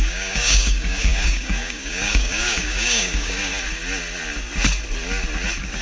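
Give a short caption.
Off-road motorcycle engine revving up and down again and again as the throttle is worked over a rough trail, with wind rumbling on the helmet-mounted microphone.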